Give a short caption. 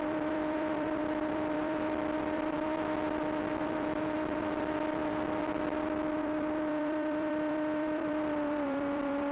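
Small electric RC plane motor and propeller running with a steady whine.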